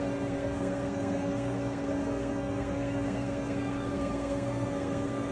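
Steady machine hum from a powered-up Haas VF-2SS CNC vertical machining center, a few steady tones held over an even noise with no change in level.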